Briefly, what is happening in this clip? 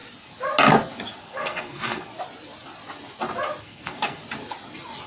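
Scattered clicks and metallic knocks of hands and tools working on a motherboard inside a steel desktop computer case.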